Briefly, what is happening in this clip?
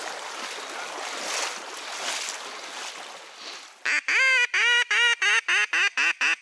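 Duck quacking.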